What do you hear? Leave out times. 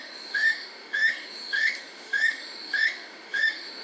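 Keel-billed toucan calling.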